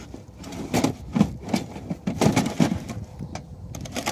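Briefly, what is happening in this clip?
Metal filing-cabinet drawer stuffed with papers being handled and pushed shut: a run of irregular knocks, rattles and paper rustles.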